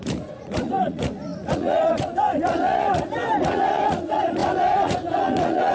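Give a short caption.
A crowd of men chanting together while beating their chests in matam.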